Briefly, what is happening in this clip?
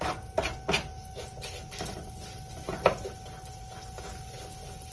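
Wooden spatula scraping and stirring chopped onion and garlic in a nonstick frying pan.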